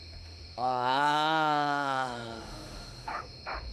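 A person's voice holding one long drawn-out note, starting about half a second in and lasting about two and a half seconds, rising slightly and then slowly falling in pitch. Crickets trill steadily in the background.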